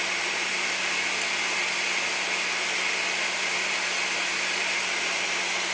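Steady, even fan-like hiss with a faint low hum underneath, unchanging throughout.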